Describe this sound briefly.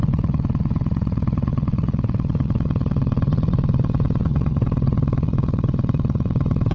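BMW R nineT's boxer-twin engine idling steadily through a Zard titanium twin slip-on exhaust.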